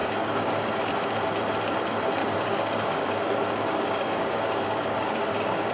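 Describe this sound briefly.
Metal lathe running steadily, its spindle and gearing whirring with a few steady tones, while a hand deburring tool is held against the spinning metal workpiece.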